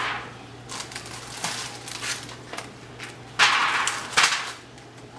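Kitchen items handled off to the side on a countertop: a few sharp knocks and taps, then a loud crinkling rustle lasting about a second just past the middle.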